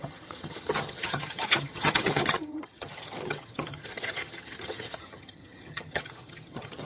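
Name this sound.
pigeon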